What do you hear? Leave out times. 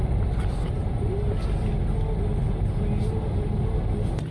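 Steady low rumble of a car's running engine heard from inside the cabin, with a few light clicks.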